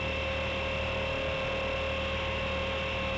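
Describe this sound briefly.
Blade 400 electric RC helicopter's motor and rotors heard close up from the onboard camera: a loud, steady whine that holds its pitch.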